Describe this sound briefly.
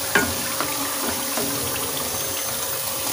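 Hot oil in a deep frying pan sizzling faintly and steadily as fried samosas are lifted out on a wire skimmer and drained. A few light clicks of the utensils against the pan.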